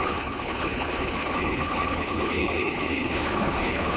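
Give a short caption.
ShaktiFarm paddy thresher running under load as paddy is fed in, its drum and fans driven by a Sonalika DI 42 RX tractor: a steady, loud mechanical drone with a steady whine running through it.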